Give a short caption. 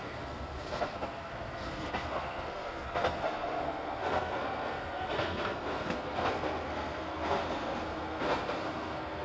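Kintetsu 2800 series electric train heard from on board while running, its motor whine slowly rising in pitch as it picks up speed. Under it runs a steady rumble of wheels on rail with scattered knocks over rail joints.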